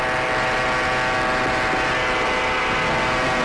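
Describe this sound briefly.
A Buccaneer II amphibious ultralight's two-stroke engine running steadily in flight: a loud, even drone with no change in pitch, picked up through the pilot's headset microphone on a COM radio whose noise cancelling is not set.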